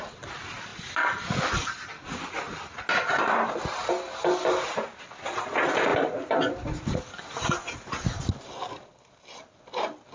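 Plastering tools and materials being handled: irregular knocks, clacks and scraping, with the sharpest knocks about one and three seconds in.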